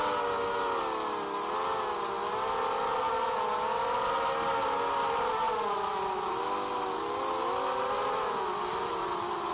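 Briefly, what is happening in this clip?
Brushless motors of a small racing quadcopter (DYS BE1806 2300kv with HQ 4045 bullnose propellers) whining loudly, the pitch dipping and climbing several times as the throttle changes, picked up by the quad's own onboard camera.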